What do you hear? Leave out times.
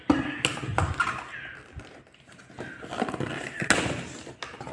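Corrugated cardboard shipping box being opened and handled: flaps scraping and flexing, with irregular knocks and thunks as the boxed product is lifted out and set down.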